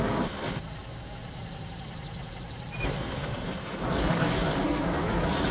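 Tractor engine running steadily, with a loud high-pitched hiss that comes in about half a second in and stops about two and a half seconds in.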